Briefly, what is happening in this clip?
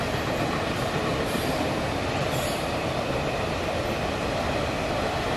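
Freight train passing at trackside.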